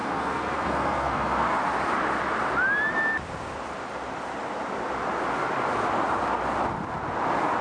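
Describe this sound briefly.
Steady rushing outdoor noise, with two short high whistles.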